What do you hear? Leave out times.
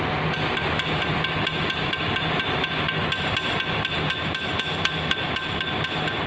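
Electric arc welding with a stick electrode on a tea-factory CTC roller, building up its damaged surface: a steady, loud crackle and sizzle from the arc.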